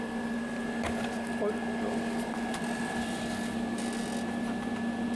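A steady machine hum with a faint high whine over it, typical of welding equipment standing switched on, and a single sharp click about half a second in.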